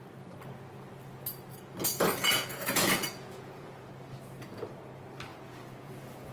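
Metal kitchen utensils clattering and clinking against each other and a cutting board: a burst of several ringing knocks about two seconds in, lasting a little over a second, over a low steady hum.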